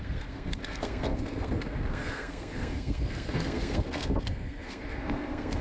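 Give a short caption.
Mountain bike riding fast down a dirt forest trail: wind rushing over the action camera's microphone, with tyre noise and frequent short rattles and knocks of the bike over bumps.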